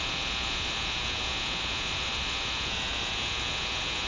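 Steady electrical hum with a high buzzing whine on top: interference noise in a webcam's microphone.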